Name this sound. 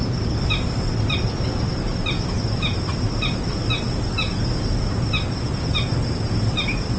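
stilt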